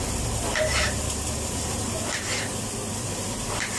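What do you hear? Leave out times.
Kitchen knife slicing through an eggplant onto a cutting board.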